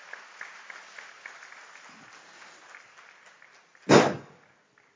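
Audience applauding a recited couplet, the clapping fading away over about three seconds. About four seconds in comes one short, loud burst of noise, the loudest sound here.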